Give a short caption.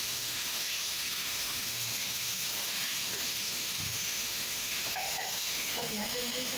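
Running water, a steady even hiss, from water being used to wash down the house.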